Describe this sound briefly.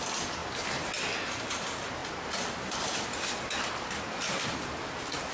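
A wooden chair being handled.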